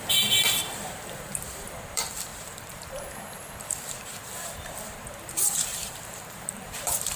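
Metal spoon stirring chunks of boiled potato through a thick gravy in a stainless steel bowl: a few scattered clinks and scrapes of spoon on steel, the loudest with a short ring about half a second in, and soft squishing of the coated potatoes.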